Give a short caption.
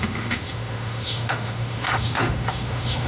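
Scattered sharp plastic clicks and knocks as the lid lock switch assembly of a Samsung top-load washing machine is worked loose by hand.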